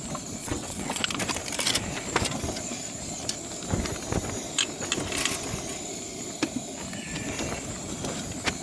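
Small souffle pots clinking and knocking as they are set into a homemade aluminium camping oven, and the oven's metal front panel rattling shut, over a steady rushing noise.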